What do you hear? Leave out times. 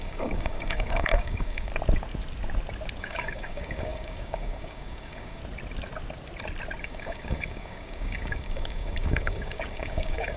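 Water moving around a camera held underwater.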